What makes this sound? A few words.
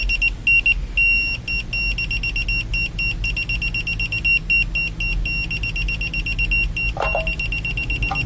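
voltage detector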